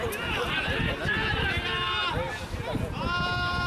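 Spectators' voices calling out over the match, ending in one long held shout near the end.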